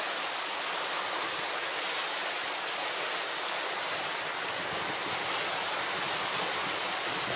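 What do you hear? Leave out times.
Sea water splashing and slapping irregularly around a kayak, with wind on the microphone.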